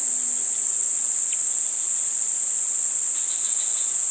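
A steady, loud, high-pitched drone from a chorus of insects, unbroken throughout.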